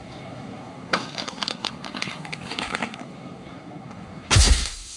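Plastic bag of rice crinkling as it is handled, in irregular crackles, then a single loud thump near the end.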